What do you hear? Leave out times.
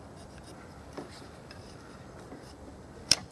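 Steel rule, square and pencil handled on timber boards at a workbench: a few light taps and clicks.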